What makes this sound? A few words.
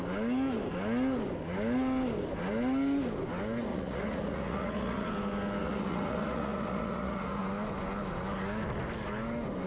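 snowmobile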